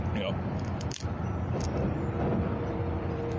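A few sharp clicks as a fingernail works at the tab of an aluminium beer can, over a low background rumble, with a faint steady hum coming in about halfway through.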